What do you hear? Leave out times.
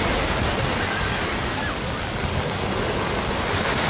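Small waves breaking and washing up a sandy beach.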